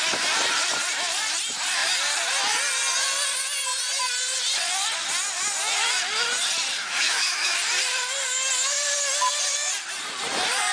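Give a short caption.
Several 1/8-scale RC buggies racing, their small nitro engines buzzing high and revving up and down over and over as they accelerate and back off through the corners.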